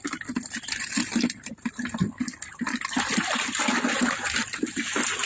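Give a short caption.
Shallow water sloshing and splashing in irregular strokes as a long-handled hand net is swept through it to scoop up fish.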